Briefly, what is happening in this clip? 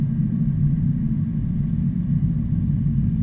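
Heavy trucks running on the highway: a steady low engine and road rumble.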